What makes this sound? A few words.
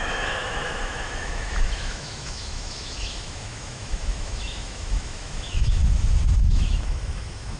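wind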